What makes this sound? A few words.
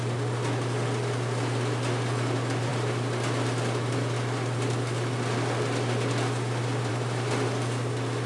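metal machine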